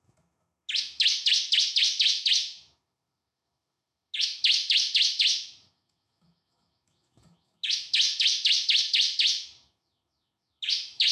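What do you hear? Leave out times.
Bar-winged prinia (ciblek) singing.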